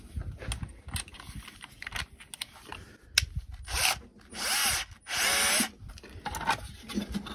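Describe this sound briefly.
Cordless drill with a step drill bit boring holes through white plastic electrical boxes.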